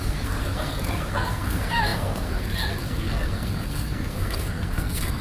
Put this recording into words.
Cicadas cry, Marina Park holiday, hot weather, Vendors selling ice cream, Sony PCM D50+ Soundman OKM II